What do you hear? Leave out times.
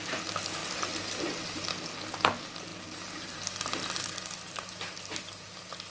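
Chopped shallots sizzling in hot oil in a clay pot, sautéing toward browning, while a spoon stirs them, scraping and knocking against the pot in scattered clicks with a couple of sharper knocks.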